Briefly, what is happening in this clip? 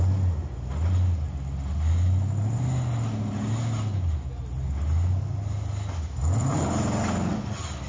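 Jeep rock crawler's engine working in low gear over boulders, the revs rising and falling in short pulses of throttle.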